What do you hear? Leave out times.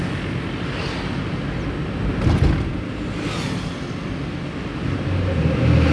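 Car cabin noise while driving: a steady rumble of road and engine with a low hum that shifts in pitch, and a few sharp knocks.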